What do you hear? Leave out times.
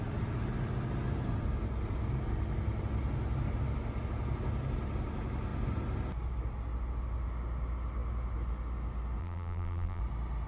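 Propane forklift working in a truck's cargo box, its reversing alarm sounding repeated short beeps over an engine that rises and falls in pitch.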